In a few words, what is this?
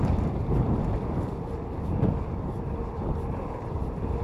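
wind noise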